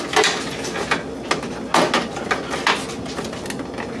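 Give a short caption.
Irregular clicks and light clatter of cable connectors being pulled off a desktop computer's motherboard and the loose cables handled inside the case.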